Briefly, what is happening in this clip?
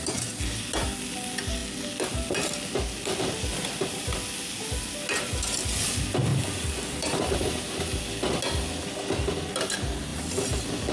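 Metal spoon stirring and scraping wild berries and sugar in a metal pot, with irregular clinks of the spoon against the pot's sides and bottom as jam is started.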